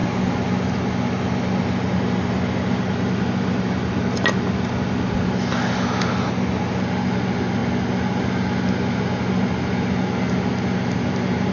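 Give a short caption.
A steady low hum, with a few small sharp clicks and soft rustles as the plastic shell and circuit board of an opened computer mouse are handled.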